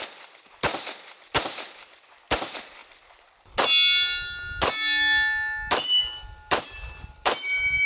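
.45 ACP 1911 pistol firing: four single shots about a second apart, then six more shots at a slightly quicker pace, each followed by the ringing clang of a struck steel target.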